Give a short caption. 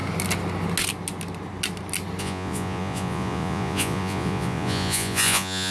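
Clear plastic DVD disc trays of a box set being handled: irregular clicks and taps of hard plastic, some sharper than others, over a steady low hum.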